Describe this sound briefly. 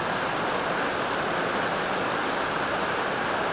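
Mountain stream rushing over rocks and rapids: a steady, even rush of water.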